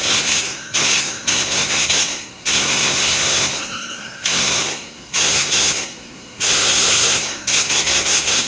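Handheld water mist gun spraying a fine mist with a loud hiss. The spray starts and stops about eight times in bursts of roughly a second each.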